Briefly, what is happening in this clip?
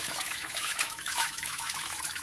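Water pouring steadily into a large tub of sliced potatoes, with splashing and sloshing as gloved hands stir the slices and scoop them up in a plastic colander.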